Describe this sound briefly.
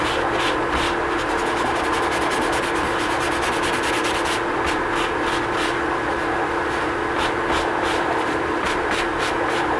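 A dye-soaked cloth rubbed back and forth over a leather key chain on paper towels, making spells of quick scrubbing strokes, over a steady background hum.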